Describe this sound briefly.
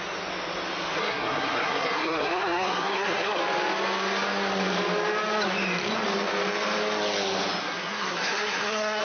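A pack of TCR touring cars with two-litre turbocharged four-cylinder engines accelerating hard past one after another.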